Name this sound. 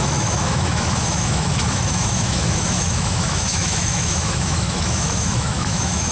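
insect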